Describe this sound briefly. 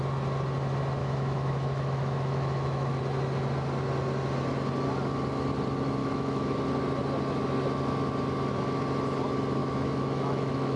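Robinson R44 helicopter in flight, heard inside the cabin: the piston engine and rotors make a loud, steady drone with a few unchanging tones over a broad rush of noise.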